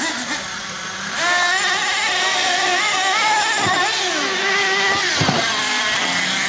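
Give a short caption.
Nitro RC monster trucks' small two-stroke glow engines revving hard and easing off over and over as they drive and hit the jump, pitch rising and falling.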